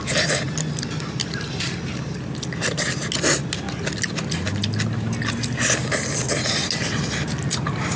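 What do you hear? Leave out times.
A person chewing a mouthful of stir-fried noodles, with chopsticks and a metal spoon clinking and scraping against a metal wok in short, scattered clicks.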